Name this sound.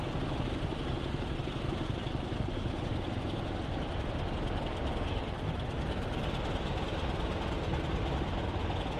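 diesel locomotive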